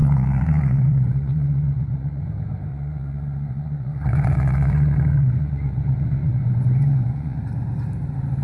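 Fuel-injected 5.7-litre V8 of a Vitara-bodied off-roader on a Mercedes G chassis, working under load through mud. It is revved hard twice, at the start and again about four seconds in, and eases off near the end.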